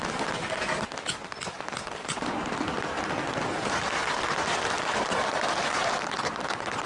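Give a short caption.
Rain falling.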